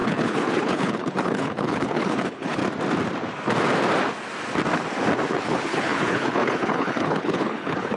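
Strong gusty wind buffeting the microphone, mixed with the rumbling jet engines of a Boeing 777 on final approach. A sharp gust comes about three and a half seconds in.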